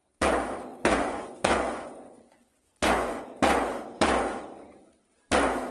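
Marching bass drum beaten for a march-past: loud single strikes, each fading away, in groups of three with a short rest between groups.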